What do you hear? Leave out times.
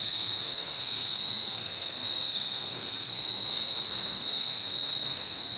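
A steady chorus of crickets and other insects, several high-pitched chirring layers with a fast, even pulse.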